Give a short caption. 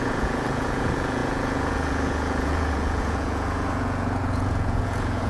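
Yamaha XT 660Z Ténéré's single-cylinder four-stroke engine running steadily while the motorcycle is ridden, its engine note shifting up and down several times with the throttle.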